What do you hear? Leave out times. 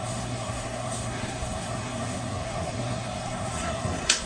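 Steady hum of a food truck's kitchen machinery.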